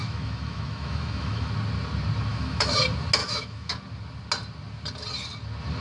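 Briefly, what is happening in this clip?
Metal spatula scraping and knocking against a wok as a stir-fry is stirred and scooped out, a dozen or so irregular sharp scrapes over a steady low rumble.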